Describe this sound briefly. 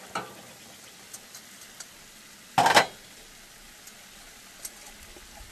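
Food sizzling faintly in a frying pan while a metal utensil stirs and scrapes it, with several sharp clinks of metal on the pan.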